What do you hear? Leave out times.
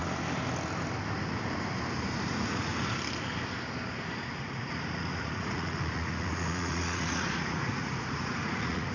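Diesel engine of a pneumatic-tyred road roller running steadily, mixed with passing road traffic and motorcycles.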